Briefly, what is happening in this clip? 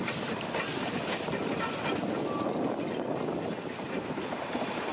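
Small narrow-gauge steam locomotive drawing a train of goods wagons slowly past, the steam exhaust beating evenly while wheels clatter and clank over the rail joints with many sharp clicks.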